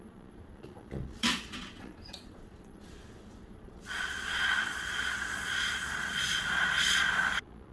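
A sharp click about one and a half seconds in, then a dental air syringe blowing a steady hiss of air into the mouth for about three and a half seconds before cutting off suddenly, drying the teeth before articulating paper goes in.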